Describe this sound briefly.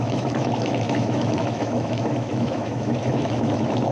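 Water running steadily from a bathtub faucet, with water scooped in a plastic dipper and poured over hair, splashing into the tub.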